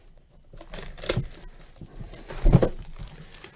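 Clear plastic shrink-wrap being torn and crinkled off a trading-card box, in short rustling bursts about a second in and again near three seconds, the later burst with a dull knock.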